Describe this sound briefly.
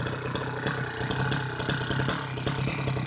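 Mitsubishi T240 brush cutter's two-stroke engine with a 44 mm piston, idling.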